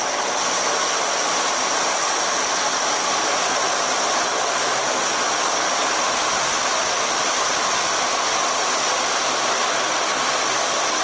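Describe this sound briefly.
Lockheed L-188 Electra's Allison turboprop engines running on the ground during pushback: a loud, steady whine with high tones over a constant rush.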